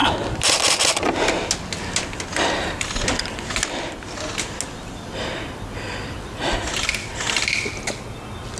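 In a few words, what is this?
airsoft rifle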